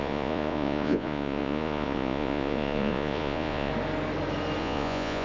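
A heavy diesel engine running steadily, with one short knock about half a second in.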